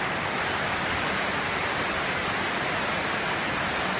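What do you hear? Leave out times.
Steady rain falling, a dense even hiss.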